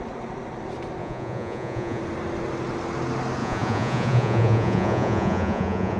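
A motor vehicle driving past, its engine hum and road noise growing steadily louder to a peak about three and a half to four and a half seconds in, then starting to fade near the end.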